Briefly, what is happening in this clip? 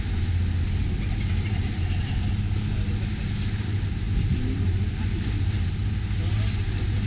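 Speed boat's engine running steadily with a deep rumble, mixed with the rush of water and wind past the hull.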